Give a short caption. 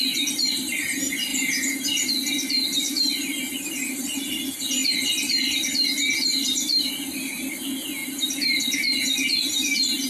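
Several birds singing at dawn: rapid series of high, quickly falling notes, repeated in clusters throughout, over a steady low hum.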